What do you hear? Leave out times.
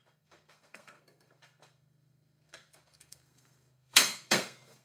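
Steel parts of a table saw stand clanking and clicking as a bolt and a big spacer are worked into a tight spot between two lifted brackets. A few sharp metal clanks.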